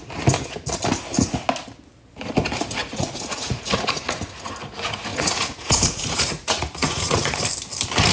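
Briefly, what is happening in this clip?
Packaging being handled on a stone countertop: a cardboard carton of Italian ice cups opened and shaken out.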